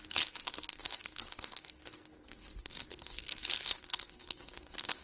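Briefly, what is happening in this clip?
Foil trading-card pack wrappers crinkling and rustling in repeated irregular bursts as the packs are handled and snipped open with scissors.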